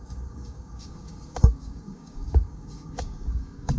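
A few dull thumps, the first and loudest about one and a half seconds in, with lighter clicks between them, over a steady faint hum.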